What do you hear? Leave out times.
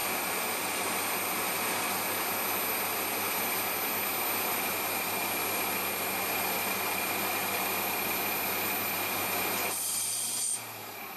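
CNC lathe turning metal.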